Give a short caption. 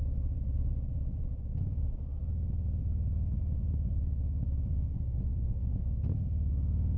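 2015 Harley-Davidson Ultra Limited's Twin Cam 103 V-twin running on the move.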